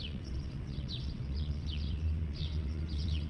Ogród Saski, Warszawa, Polska - A glade in the Saxon Garden
A quiet afternoon in the Saxon Garden in Warsaw - chirping sparrows in the bushes nearby - people lying on the grass - distant cars and trams -
Recording made with Zoom H3-VR, converted to binaural sound
województwo mazowieckie, Polska, 11 May 2022, ~17:00